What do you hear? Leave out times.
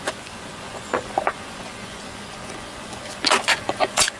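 Wooden drawer-box boards knocking and clattering against each other as they are fitted together by hand.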